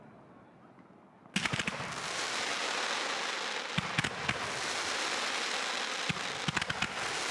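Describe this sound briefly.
Fireworks.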